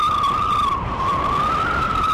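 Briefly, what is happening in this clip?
Loud wind rushing and buffeting over an action camera's microphone in paragliding flight.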